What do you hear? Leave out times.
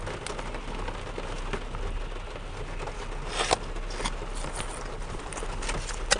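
A plastic spoon scraping and clicking against a foam takeout container as a man eats fried rice, over a steady patter of rain on the car.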